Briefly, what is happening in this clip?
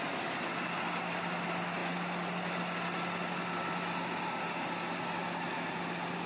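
Caterpillar motor grader's diesel engine running steadily as the machine grades dirt, growing louder as it comes close and easing off a little as it moves away.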